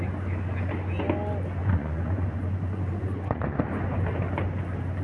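Distant fireworks display, a string of separate bangs over a steady low rumble, with people's voices mixed in.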